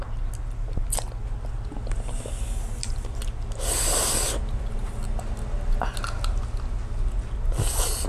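Close-up mouth sounds of a person eating a fish head by hand: small wet smacks and chewing clicks, with two longer sucking sounds about three and a half and seven and a half seconds in as the brain and flesh are sucked out.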